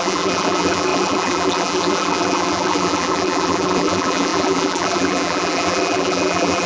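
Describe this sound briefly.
Aquarium filter pump running steadily: a constant rush of moving water with a steady motor hum.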